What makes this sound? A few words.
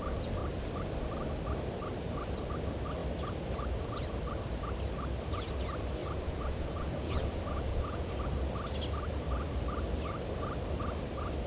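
animal call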